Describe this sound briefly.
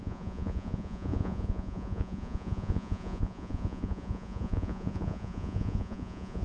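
Steady wind noise buffeting the microphone of a bike-mounted camera as the road bicycle rides at race speed.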